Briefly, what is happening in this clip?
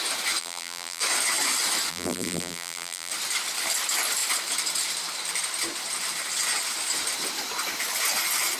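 Heavy rain falling on trees and foliage: a steady, even hiss that swells briefly louder a few times.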